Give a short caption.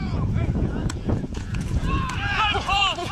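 People shouting during open play.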